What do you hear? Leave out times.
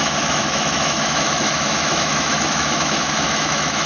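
Concrete pump and ready-mix truck running steadily while concrete is pumped through a hose. It is louder.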